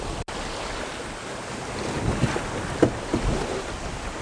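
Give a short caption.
Wind buffeting the microphone over the rush of water along the hull of a Reinke 10M sailing yacht under sail.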